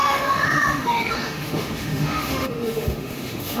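Children's voices, with a high-pitched child's call in the first second and a half, then quieter background chatter.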